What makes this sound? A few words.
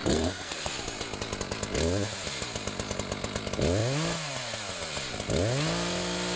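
chainsaw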